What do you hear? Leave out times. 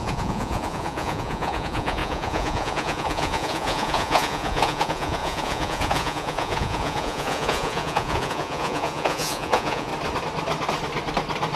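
Baldwin-built narrow-gauge steam locomotive No. 2 running along the track, a steady rumble with dense rail clatter.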